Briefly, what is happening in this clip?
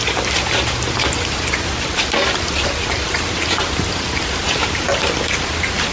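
Cats eating wet canned fish food off paper plates: soft, irregular chewing, licking and lip-smacking clicks.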